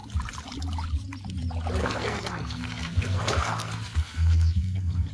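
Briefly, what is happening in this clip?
Shallow water splashing and trickling as hands work through a submerged mesh fish-trap net.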